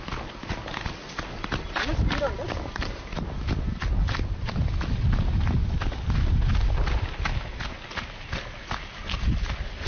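Irregular crunching and clicking of footsteps or tyres on dirt and loose gravel, with wind rumbling on the microphone.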